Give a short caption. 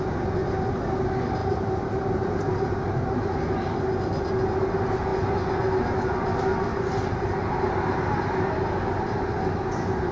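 Steady drone of a passenger ferry's engines and onboard machinery heard from inside the ship.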